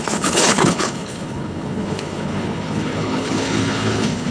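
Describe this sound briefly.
Corrugated cardboard shipping box being torn open and crinkled by hand.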